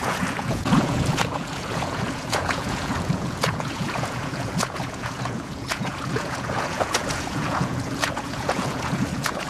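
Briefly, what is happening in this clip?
A motorboat's engine running slowly with a steady low hum as it keeps pace with a swimmer. Water splashes from front-crawl strokes close alongside.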